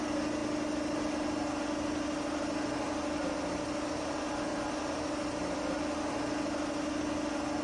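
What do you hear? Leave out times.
A steady engine hum holding one pitch throughout, with no revving or impacts.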